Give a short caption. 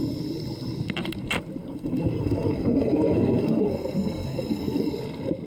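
A scuba diver's breathing heard underwater through the camera housing: a hiss on each inhale from the regulator.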